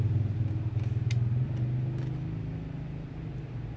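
Low, steady engine drone of a motor vehicle running, slowly fading away, with a light click about a second in.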